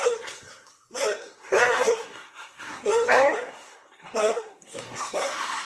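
Dogs barking during rough play: a run of loud, repeated barks, about one to two a second.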